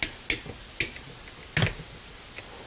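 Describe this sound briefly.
Sharp clicks of rocker switches, a push button and 12-volt automotive relays snapping on and off as the lights are switched.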